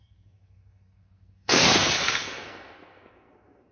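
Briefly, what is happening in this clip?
Two rifle shots from a DPMS Oracle Panther AR-15 in .223, firing 55-grain full metal jacket rounds.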